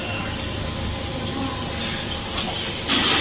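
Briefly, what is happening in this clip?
Single screw snack pellet extruder running steadily, with a constant high-pitched whine over the machine hum.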